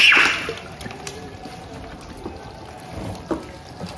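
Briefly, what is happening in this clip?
Water sloshing and splashing in a plastic tub of live fish as hands reach in.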